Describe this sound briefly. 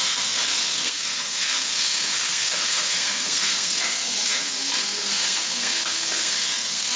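Yakisoba noodles and cabbage sizzling loudly on a flat iron teppan griddle while being stir-fried with two metal spatulas that scrape and clatter on the plate.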